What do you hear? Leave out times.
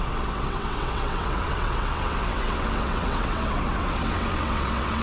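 Tractor engine running steadily under load as it hauls a loaded trailer through deep mud.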